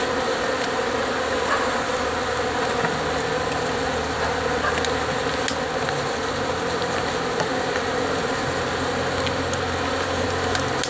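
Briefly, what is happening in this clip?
A colony of African honeybees (Apis mellifera scutellata) buzzing steadily over an opened hive, with a few sharp clicks.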